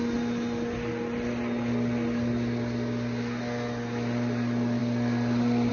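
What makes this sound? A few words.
leaf blower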